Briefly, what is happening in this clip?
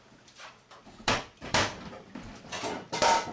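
Crumpled paper bags rustling and crinkling, with several sharp knocks and clatters of things being handled.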